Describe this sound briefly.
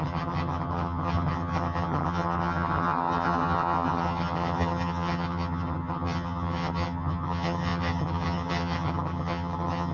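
Car interior noise while driving, picked up by a mirror-mounted dashcam's built-in microphone: steady engine and tyre rumble with fine crackle.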